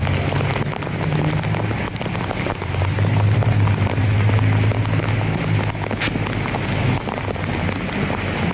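Heavy downpour pelting the street, a dense steady hiss with fine crackling drops, over a steady low hum of vehicle engines.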